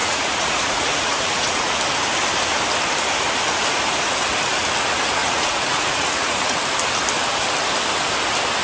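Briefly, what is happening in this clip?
Steady heavy rain falling, an even hiss with no break.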